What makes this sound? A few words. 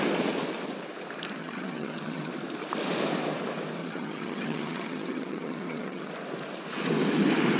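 waves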